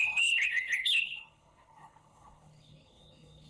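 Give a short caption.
Orange-headed thrush singing loudly in five phrases of rapid, varied high notes.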